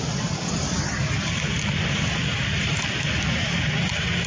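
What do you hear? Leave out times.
Steady low outdoor rumble.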